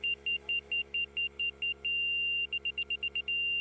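Laser level receiver on a grade rod beeping as it is slid to find a rotating laser's beam. It beeps about four times a second, holds a steady tone briefly, beeps faster, then settles into a steady tone about three and a half seconds in: the on-grade signal that it is level with the beam. A steady low hum runs underneath.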